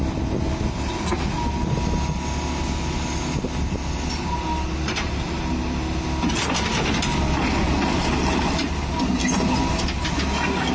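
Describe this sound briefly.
Sumitomo SH120Z3 hydraulic excavator working hard: its diesel engine running steadily with a whine over it, while the steel tracks clank and the machine gives several sharp knocks as it lifts itself on its boom and travels.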